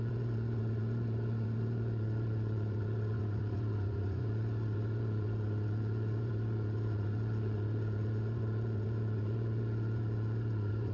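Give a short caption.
Cat 627 scraper's diesel engine running steadily while hauling dirt, heard from the operator's cab.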